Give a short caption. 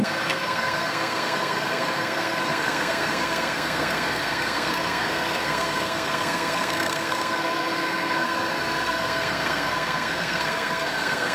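Vertical milling machine drilling a small hole in a steel part, its motor and spindle running with a steady whine.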